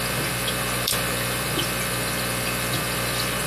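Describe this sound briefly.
Scattered sharp metallic clicks, about a dozen at irregular intervals, from a pick and tension wrench working the pin tumblers of a brass Master Lock 4160 padlock with security spool pins. They sound over a steady low hum.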